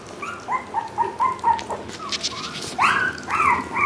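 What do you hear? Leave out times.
Three-week-old Jack Russell terrier mix puppies whimpering and whining in a string of short, high cries.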